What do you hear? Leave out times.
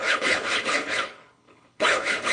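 Steel saw file rasping across the teeth of a crosscut handsaw in the saw vise. It comes in five runs of several quick strokes each, with short pauses between as the file moves on to the next tooth.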